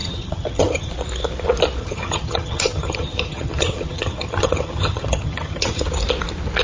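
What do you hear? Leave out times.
Close-up chewing and biting of whole boiled eggs coated in red chili sauce, with a steady run of small sharp mouth clicks and smacks.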